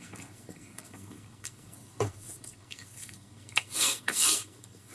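A couple of light clicks, then two or three short hissy scrapes about four seconds in as the plastic cap of a sauce bottle is twisted open.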